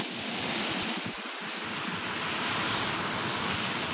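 Steady rain falling on the street and trees. At the very start, the hiss of a car's tyres on the wet road drops off sharply as the car moves away.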